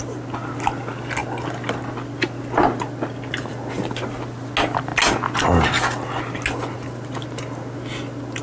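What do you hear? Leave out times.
Close-miked eating sounds: soup sipped from a spoon and soft chewing.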